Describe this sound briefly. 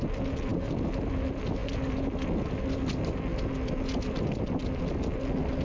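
Steady wind rush on the microphone and a low hum while riding a bicycle.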